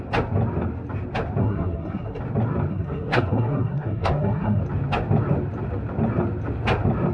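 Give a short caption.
Old black 26 hp slow-speed stationary diesel engine running, its flywheel turning.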